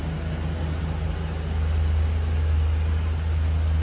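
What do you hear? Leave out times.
Ford E450 ambulance's 6.8 L V10 gas engine idling.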